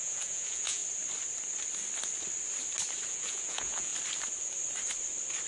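Steady high-pitched chirring of forest insects, with a few sharp snaps or clicks on top, the loudest about half a second in and again about two and a half seconds in.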